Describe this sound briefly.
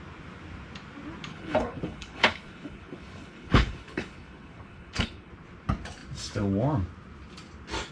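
Scattered sharp metal clinks and knocks, about six in all, from tools, parts and hanging hoist chain being handled during clutch work.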